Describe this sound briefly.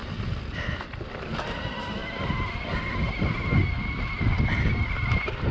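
Mountain bike rolling over a muddy trail: wind buffets the microphone with a steady rumble, the bike knocks and rattles over bumps several times, and a thin, steady high whine comes and goes.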